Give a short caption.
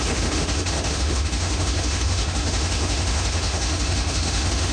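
A freshly rebuilt Ford 351M V8 in a 1977 F-150.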